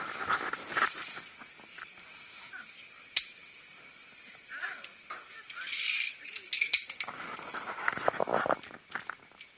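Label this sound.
carabiner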